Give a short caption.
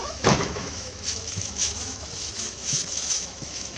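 Footsteps and knocks of a handheld camera being carried as someone steps from the platform onto a train.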